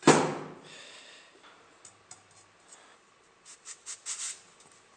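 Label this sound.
knife blade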